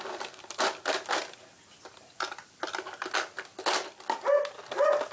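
A dog barking in a quick run of barks during the last second or so, after a few sharp clicks and knocks.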